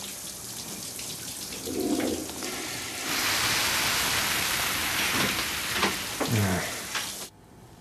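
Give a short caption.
Shower water running in a steady hiss.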